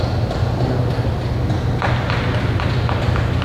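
A horse walking and halting on arena dirt: a series of light, irregular clicks from hooves and tack, the loudest about one and a half seconds in, over a steady low hum.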